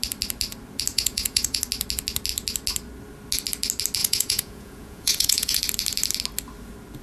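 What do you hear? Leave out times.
Mechanical keyboard switches clacking in about seven quick bursts of rapid presses, a bright, high-pitched clack rather than a deep thock.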